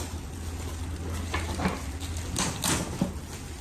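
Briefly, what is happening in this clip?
Gift wrapping paper, including shiny metallic foil wrap, being torn and crumpled by hand.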